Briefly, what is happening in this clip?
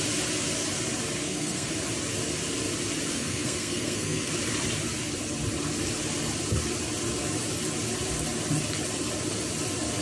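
Shower spray running steadily, a constant rush of water, with an occasional light knock.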